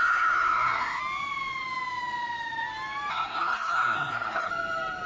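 Fire truck sirens sounding, starting abruptly, with several overlapping tones gliding slowly downward and briefly rising now and then. They fade out just before the narration.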